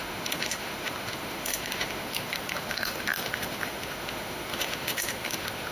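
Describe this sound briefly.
Ragdoll cat crunching dry kibble from a stainless steel bowl: irregular sharp crunches and chews.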